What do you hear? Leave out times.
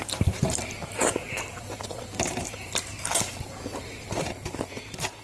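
A person chewing and smacking on a mouthful of rice eaten by hand, picked up close: irregular wet clicks and smacks.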